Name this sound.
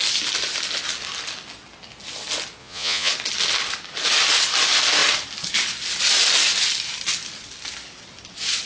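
plastic bag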